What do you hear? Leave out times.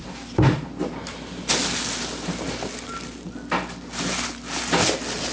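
Plastic takeout packaging being handled.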